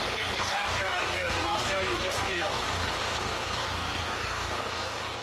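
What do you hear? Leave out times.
A Farmall tractor's four-cylinder engine is hand-cranked from cold: a few short clanks and turns of the crank.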